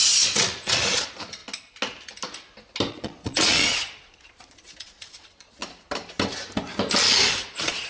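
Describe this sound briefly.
Milwaukee FUEL brushless cordless impact wrench hammering on bolts under a car.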